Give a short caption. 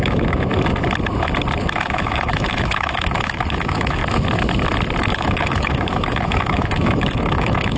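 Wind rushing over a GoPro clamped to a mountain bike's front suspension fork, mixed with the 29-inch front tyre rolling and rattling over a dirt trail.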